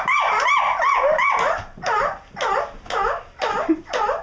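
High-pitched, dog-like yipping and whimpering calls, each rising then falling in pitch. They come in a quick run of about three a second, then from about two seconds in slow to separate yelps about two a second.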